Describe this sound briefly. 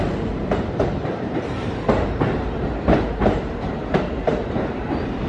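R46 subway train approaching and running alongside the platform.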